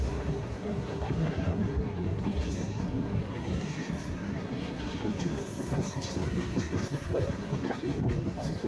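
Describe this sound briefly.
A freight train's cars (covered hoppers, tank cars and open hoppers) rolling past close by: a steady rumble of steel wheels on the rails with repeated clicks over the joints.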